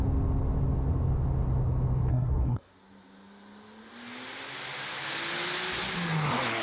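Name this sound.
car engine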